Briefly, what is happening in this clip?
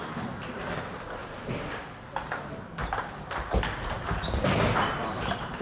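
Table tennis balls clicking off bats and tables, with several rallies going at once in a large, echoing hall.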